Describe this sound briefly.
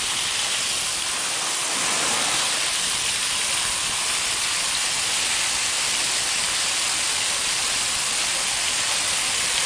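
Brass hose spray nozzle with a pressure gauge hissing steadily as it sprays a jet of water at about 30 PSI.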